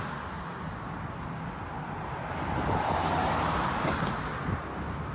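Street traffic noise with a steady low rumble; a car passes, swelling and fading about three to four seconds in.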